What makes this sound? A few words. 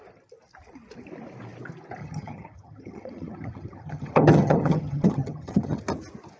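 boat paddling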